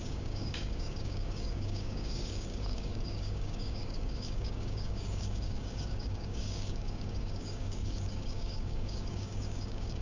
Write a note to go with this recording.
a few drops of water got under a pot, exploding and sizzling as temperature was rising. later you get to hear the most unusual sounds of the heated meal.